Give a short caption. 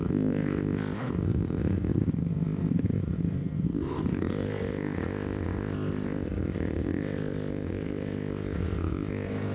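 Snow bike's 490 big-bore dirt bike engine on a Yeti 120 track kit, revving up and down again and again as it rides through deep powder.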